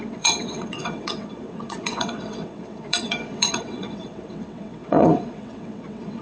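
Metal spoon clinking and scraping against a plastic divided baby plate as a small child scoops food: a handful of light, scattered clinks. About five seconds in there is one brief, louder, lower-pitched sound.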